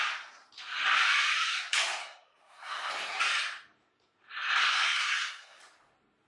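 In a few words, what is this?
RC toy car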